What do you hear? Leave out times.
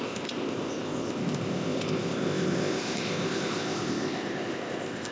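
Scissors snipping through folded paper: a handful of short, sharp snips at uneven intervals, over a steady low background hum.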